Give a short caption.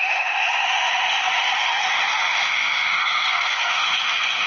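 OO gauge model diesel locomotive and its coaches running on the track: a steady whirring, scraping rattle of wheels and motor.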